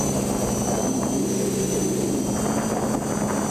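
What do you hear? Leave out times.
Brushless motors and propellers of a TBS FPV quadcopter in flight, heard from its onboard GoPro.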